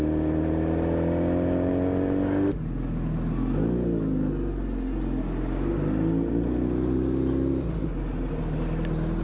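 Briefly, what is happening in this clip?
Suzuki Hayabusa's inline-four engine accelerating through the gears.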